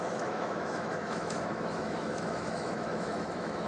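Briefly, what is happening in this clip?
Bus engine and road noise heard from inside the cabin while climbing a mountain road.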